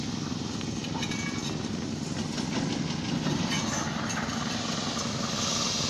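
Heavy construction machinery's engine running steadily, with a few light clicks and knocks in the middle.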